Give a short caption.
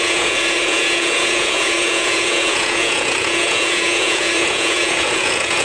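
Electric mixer running steadily at one speed, its beaters whipping heavy cream that has thickened and doubled in volume. A constant motor hum with one strong low tone.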